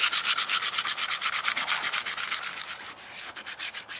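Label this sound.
sandpaper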